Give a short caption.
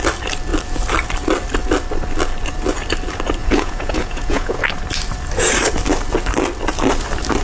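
Close-miked biting and chewing of pan-fried shengjian bao buns, their crisp browned bottoms crunching, in a steady run of short wet crackles and smacks.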